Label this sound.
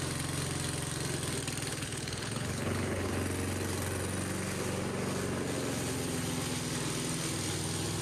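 lawn mower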